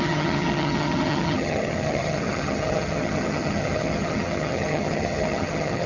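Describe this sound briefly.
Kubota DC-70G combine harvester's diesel engine running steadily while its unloading auger feeds rice grain into sacks.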